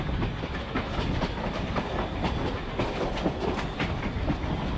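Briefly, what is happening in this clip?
Railroad passenger car rolling along at speed, heard from beside the car: a steady rumble of steel wheels on the rails with clicks and clacks over the rail joints.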